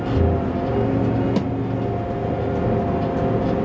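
Armoured personnel carrier's engine running steadily, heard from inside the driver's compartment, with a steady whine over the low engine note.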